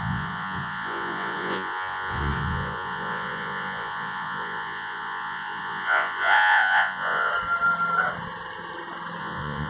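Walk-behind rotary lawnmower running steadily while it is pushed across grass. A rooster crows once about five and a half seconds in, louder than the mower.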